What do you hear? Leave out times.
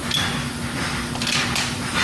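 Small hard clicks and clinks of tools and tape rolls handled on a concrete floor while floor-marking tape is laid, one with a brief metallic ring.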